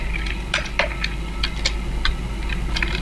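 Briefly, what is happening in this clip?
Computer keyboard typing.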